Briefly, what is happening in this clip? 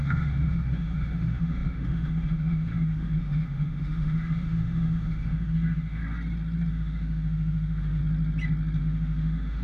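Motorcycle engine running steadily while riding at low speed.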